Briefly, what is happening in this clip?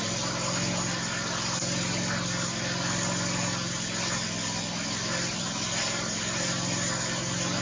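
A steady low mechanical hum, like a motor or engine running.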